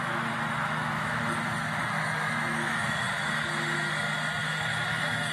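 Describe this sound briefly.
WLToys V911 RC helicopter flying, its small electric motor and rotor giving a steady whirring whine that shifts slightly in pitch a few times, over a steady hiss of light wind on the microphone.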